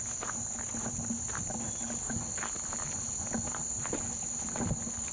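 Footsteps of people walking a trail, irregular steps and rustles, over a steady high-pitched insect chorus.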